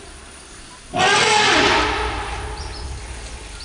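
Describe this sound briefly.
Elephant calls.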